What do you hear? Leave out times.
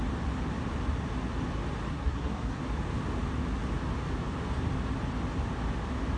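Interior running noise of a Sydney Trains K-set double-deck electric train at speed, heard from inside the carriage: a steady rumble of wheels on rail with a faint hum.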